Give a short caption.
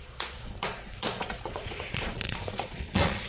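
Hands handling tools, a car radio head unit and a cardboard box on a wooden workbench: scattered clicks, knocks and scrapes.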